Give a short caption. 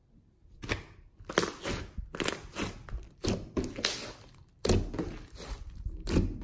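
Hands squeezing, stretching and folding a large lump of glossy slime.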